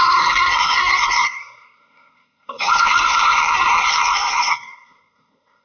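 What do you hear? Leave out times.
Woman ululating.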